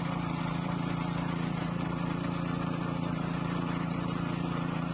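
Floating fish-feed pellet extruder machine running: a steady, loud drone with a strong low hum.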